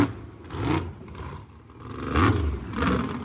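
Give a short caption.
Monster truck engines revving hard in repeated bursts, the pitch sweeping up and down over and over.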